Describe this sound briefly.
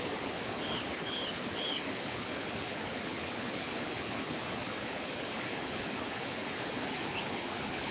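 Steady rush of a waterfall and a stream cascading over rocks, with small birds chirping now and then over it.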